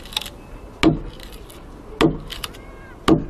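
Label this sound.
knife chopping wood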